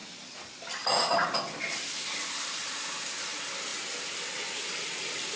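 A dish or pan clinks sharply about a second in. Then a steady high sizzle sets in, food frying in a pan.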